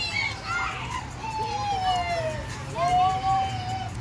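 Children playing, with a child's voice calling out in long drawn-out cries, two of them about a second each, one sliding slightly down in pitch. A low steady hum runs underneath.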